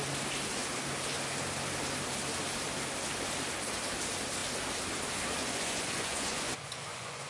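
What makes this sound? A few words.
rain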